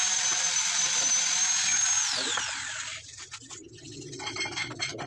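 Small high-speed power tool running with a steady high whine, switched off a little over two seconds in and spinning down with a quickly falling pitch. Light clicks and knocks follow.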